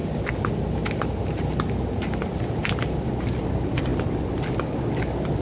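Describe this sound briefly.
Footsteps walking along a dirt trail, with scattered sharp crackles and clicks over a steady low rumble.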